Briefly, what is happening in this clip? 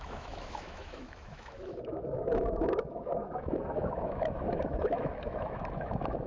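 Wind and water washing against a wooden boat.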